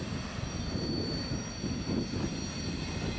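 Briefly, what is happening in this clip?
A Class 66 diesel-electric locomotive (EMD two-stroke V12) hauling a freight train past at low speed, with the wagon wheels squealing in high, ringing tones.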